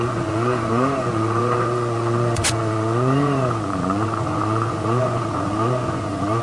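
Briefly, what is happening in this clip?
Snowmobile engine running under changing throttle, its pitch repeatedly rising and falling.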